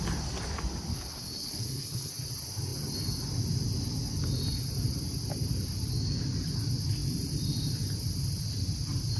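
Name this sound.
insects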